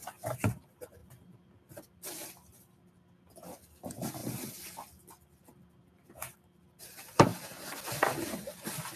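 Cardboard box being opened by hand: flaps pulled back and cardboard and packing scraped and rustled in several short spells, with a sharp knock about seven seconds in.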